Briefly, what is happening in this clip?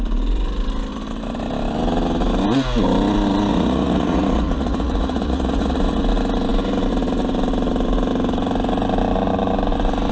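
KTM 85 SX two-stroke motocross bike engine being ridden, its revs rising and falling again and again as the throttle is worked.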